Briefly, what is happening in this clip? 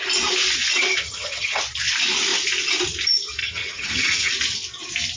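Steel dishes being washed by hand: scrubbing and splashing water, with short clinks of steel plates and utensils against one another.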